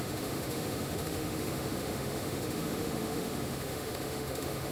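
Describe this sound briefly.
Champion PC9045F petrol plate compactor running steadily under load, its vibrating plate compacting a bed of crushed-stone screenings.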